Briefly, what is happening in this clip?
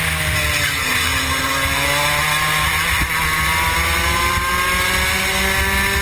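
Rotax Max 125 cc two-stroke kart engine racing, heard onboard.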